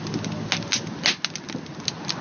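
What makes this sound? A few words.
fire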